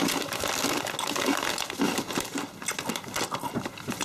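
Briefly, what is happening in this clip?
Crisp packet crinkling as it is picked up and handled, a dense run of irregular crackles.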